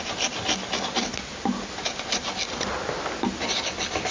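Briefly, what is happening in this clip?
A hand carving gouge making short, quick cuts into a wooden bear figure to add hair texture: quiet, irregular little scratches and ticks of the blade in the wood.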